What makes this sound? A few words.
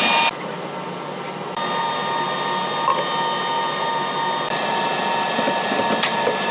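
mortiser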